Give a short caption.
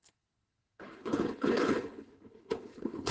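A small lipstick case handled up close.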